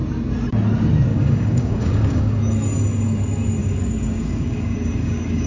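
City bus engine and road noise heard from inside the passenger cabin: a steady low drone that gets louder about a second in.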